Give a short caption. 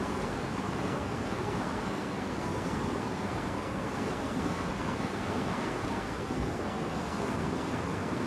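Bow wave of a large ship rushing and splashing steadily as the hull cuts through the sea.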